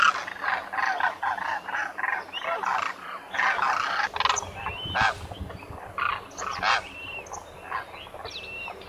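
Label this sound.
crane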